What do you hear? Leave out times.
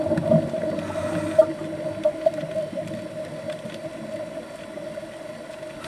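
Underwater sound: a scuba diver exhaling.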